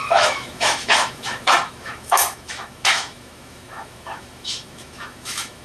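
A kitten making a run of short squeaks and fussing sounds in quick succession, mostly in the first three seconds, while its claws are being trimmed.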